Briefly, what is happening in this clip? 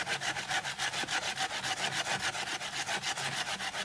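A hand pruning saw cutting through a dead branch with quick, even back-and-forth strokes.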